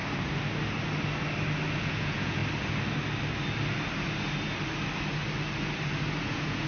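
Steady machine hum: a continuous low drone under an even hiss from powered-up CNC lathes and factory machinery, with no cutting or distinct mechanical events.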